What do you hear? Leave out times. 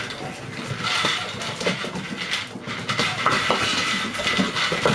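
Several puppies playing on a wooden parquet floor: claws clicking and scrabbling on the wood and toys knocking about, with high-pitched puppy whining coming and going.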